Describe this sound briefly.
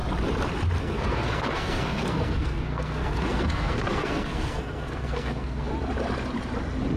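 A hooked cobia thrashing at the surface beside a boat's hull, making irregular splashes.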